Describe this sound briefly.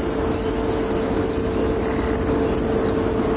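Crickets chirping in a dense chorus of quick, repeating high chirps, over a steady high-pitched hiss and a faint steady hum.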